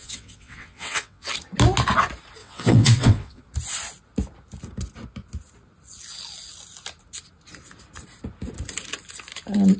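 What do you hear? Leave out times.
Provo Craft Cuttlebug die-cutting machine being hand-cranked.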